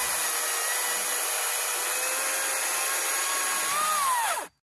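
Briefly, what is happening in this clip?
Makita XGT 40V cordless 18-inch chainsaw (GCU06) cutting through a log: a steady electric motor whine over the rasp of the chain in the wood.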